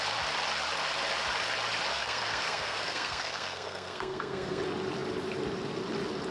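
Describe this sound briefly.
Chunjang (black bean paste) frying in hot lard in a carbon-steel wok, a steady loud sizzle as the paste bubbles through the oil.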